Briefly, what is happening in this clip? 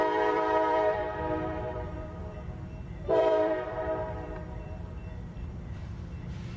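Locomotive air horn sounding four blasts.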